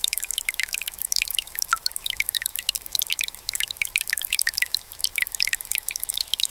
Soundscapes > Nature
Tiny Marble Stream Water
Recorded with Zoom H5 in a forest in switzerland
creek, river, stream, Water, waterstream